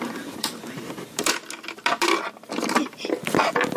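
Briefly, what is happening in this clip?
Small plastic toy figures and playset pieces being handled and moved, giving irregular clicks, taps and knocks.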